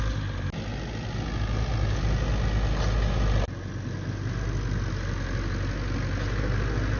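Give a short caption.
Heavy diesel engine of a bulldozer running steadily, with a low, even engine note.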